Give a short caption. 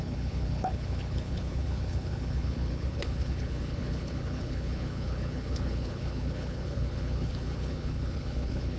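Car engine running steadily, heard from inside the cabin, with a couple of small clicks.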